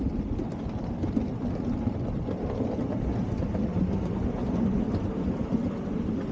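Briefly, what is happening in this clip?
Ride-on miniature railway train running along the track.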